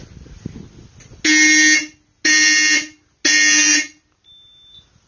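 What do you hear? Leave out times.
Simplex 4051 fire alarm horn sounding in the Code 3 temporal pattern.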